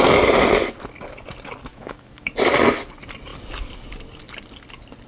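A person slurping curry ramen noodles loudly, a long slurp lasting about a second and a shorter one nearly two and a half seconds in, then chewing quietly with their mouth full.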